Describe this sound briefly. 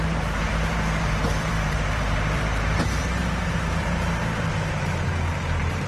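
A heavy vehicle engine running steadily under load.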